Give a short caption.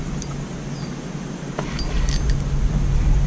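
Spinning reel being cranked as a small hooked smallmouth bass is played in on a bent rod, faint, over a low steady rumble.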